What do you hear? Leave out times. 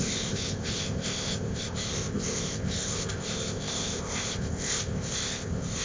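Airbrush spraying surfacer and paint onto small plastic model parts.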